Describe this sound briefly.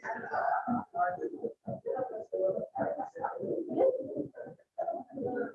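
Indistinct, muffled talking in the room, choppy and gated, as heard through video-call audio.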